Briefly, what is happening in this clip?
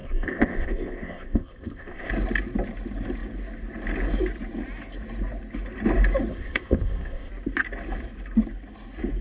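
Choppy river water splashing and slapping irregularly against a small boat's hull close to the microphone, over a steady low wind rumble.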